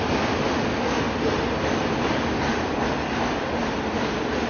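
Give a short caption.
Montréal Métro MR-63 vacuum maintenance train rolling past close by along an underground station platform.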